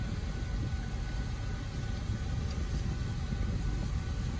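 Steady low rumble of a Union Pacific empty coal train rolling through a grade crossing, heard from inside a car waiting at the crossing.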